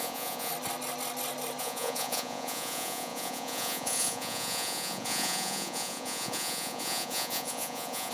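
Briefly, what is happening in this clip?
Wood lathe spinning a log blank while a hand-held turning tool cuts into it, with the lathe motor's steady hum underneath.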